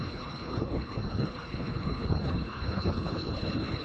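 Military jet engines running on the ground: a steady high whine over a loud, uneven low rumble.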